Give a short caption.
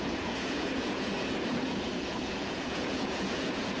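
Loco-hauled Corail passenger coaches rolling past at speed, a steady loud rumble of wheels on the rails with clickety-clack.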